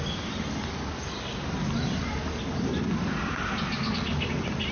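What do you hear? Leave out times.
Small birds chirping.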